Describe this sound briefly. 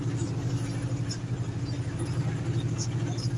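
Truck engine running steadily, heard inside the cab while driving at highway speed: an even low drone with road noise.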